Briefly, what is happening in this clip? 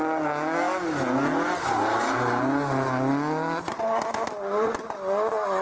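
Rally car engines held at high revs through doughnuts, the pitch wavering up and down as the spinning tyres squeal.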